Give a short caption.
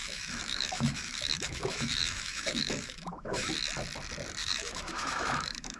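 Spinning reel under load from a hooked fish.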